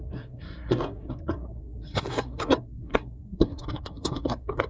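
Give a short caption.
Jigsaw puzzle pieces being handled on a table: irregular short clicks and scrapes as pieces are picked up, slid and set down.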